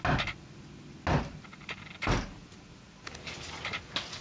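Three loud knocks on a wooden door, about a second apart, followed by faint shuffling.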